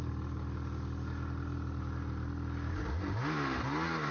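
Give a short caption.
Snowmobile engine held at a steady high rev.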